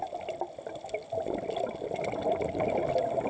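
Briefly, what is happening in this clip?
Underwater sound of scuba divers breathing through their regulators: exhaled air bubbling and gurgling over a steady hum.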